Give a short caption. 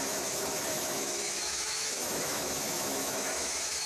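A hammer drill chiselling a groove for pipes into a gypsum-panel wall.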